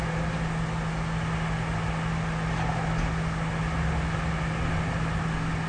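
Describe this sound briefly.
Steady low hum over a constant rumble of distant city traffic.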